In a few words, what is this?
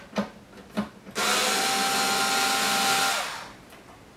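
electric screwdriver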